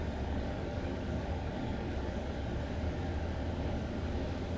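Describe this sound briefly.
A steady low rumble with a soft hiss over it, unchanging in level.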